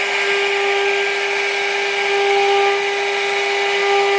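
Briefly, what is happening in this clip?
CNC router spindle whining steadily as its small router bit carves relief grooves into wood, with the hiss of the cut under the whine.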